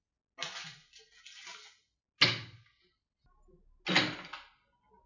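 IKEA Bleckberget swivel chair being handled and set down: three sharp knocks of its base on the floor, the loudest about halfway, with scraping and rustling between the first two.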